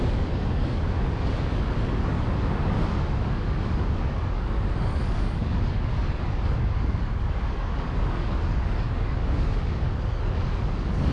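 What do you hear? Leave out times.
Steady wind rush and road noise on a car-mounted camera's microphone as the car drives along.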